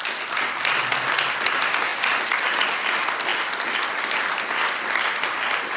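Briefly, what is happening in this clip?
A small audience of seated guests applauding steadily: many hands clapping.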